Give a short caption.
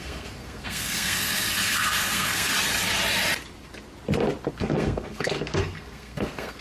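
Kitchen handling noises.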